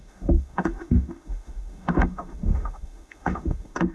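Water slapping and knocking against a canoe hull, heard through an underwater camera: a string of irregular, muffled clunks and splashes.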